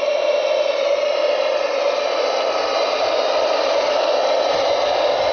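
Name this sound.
RC loader motor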